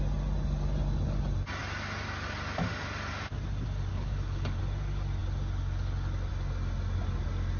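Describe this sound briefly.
BMW E88 engine idling while the steering is turned from lock to lock.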